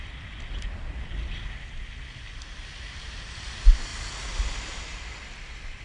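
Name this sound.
waves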